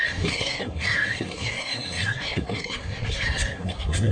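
Birds calling in short, repeated squealing chirps, over a low rumble.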